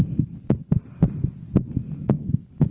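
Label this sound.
heartbeat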